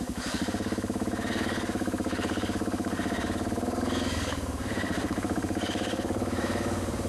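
Triumph Tiger 800's three-cylinder engine pulling away at low revs with an even throbbing beat. The note drops briefly about four seconds in, then picks up again.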